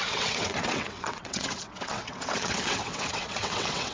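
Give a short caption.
Radio-controlled toy monster truck driving over loose gravel: its tyres crunch and scatter the stones.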